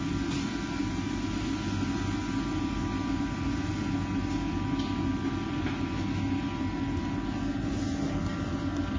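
Steady roar of a commercial kitchen's exhaust hood and cooking range running, with a faint steady whine above it and a few light clinks of utensils.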